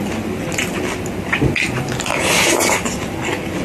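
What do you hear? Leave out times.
Close-miked eating of spicy instant noodle soup: scattered bouts of chewing and slurping mouthfuls, with short sharp clicks of a wooden spoon against the stone mortar, separated by quiet gaps.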